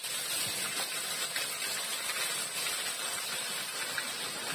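Blended spice paste of ginger and onion sizzling in hot oil in a wok: a steady frying hiss that eases slightly over the seconds.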